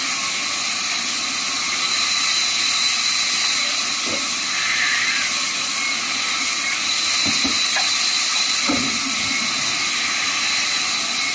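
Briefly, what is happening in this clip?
Large vertical band saw running and cutting through a wooden slab: a steady hissing whine with a constant high tone, and a few knocks of wood on the table.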